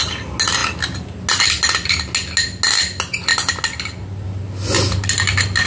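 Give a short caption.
A metal fork and spoon clinking and scraping against a glass plate and a glass bowl while someone eats, with some chewing between.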